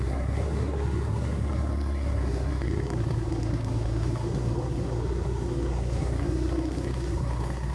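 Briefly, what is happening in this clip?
An engine running steadily.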